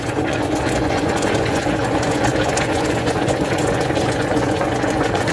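Steady mechanical hum with a fine, rapid rattle, as of a small motor or engine running without pause.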